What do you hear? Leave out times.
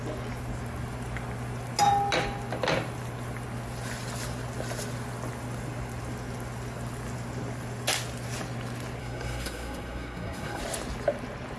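A metal ladle knocks against the cooking pot holding simmering fish soup.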